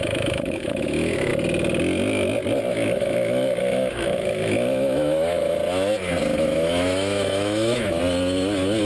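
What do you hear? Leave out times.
Dirt bike engine revving up and down as it is ridden over a rough trail.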